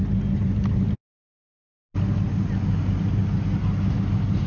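Classic late-1960s Ford Mustang's engine and exhaust giving a steady low rumble as the car rolls slowly by. About a second in it cuts to a second of silence, then another classic car's exhaust carries on with the same steady low rumble.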